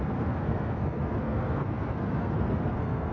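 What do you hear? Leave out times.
Steady airliner cabin noise: an even, unbroken rush that holds the same level throughout.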